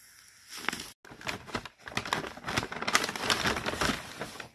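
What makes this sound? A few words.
paper crinkling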